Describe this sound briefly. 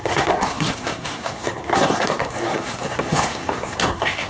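Cardboard packaging handled by hand.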